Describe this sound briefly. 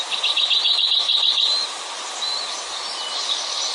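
Bald eaglets' high-pitched begging calls during a feeding.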